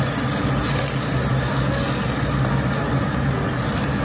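Pork ribs sizzling in melted rock-sugar caramel in a frying pan, over a steady low hum.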